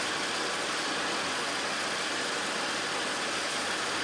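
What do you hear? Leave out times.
John Deere 270 disc mower running as it cuts standing grass, its spinning discs and cutterbar gears over the John Deere 5320 tractor's diesel engine running under load. Loud and steady, without change.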